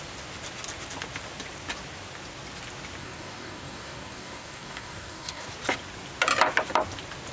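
Steady rain falling, with scattered drip clicks. About six seconds in comes a short, louder clatter of knocks and rustling.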